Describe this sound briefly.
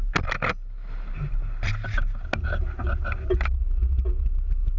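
Knocks and rustling of the camera rubbing and bumping against camouflage clothing.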